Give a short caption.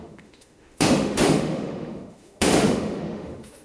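Galil ACE rifle being fired to zero it.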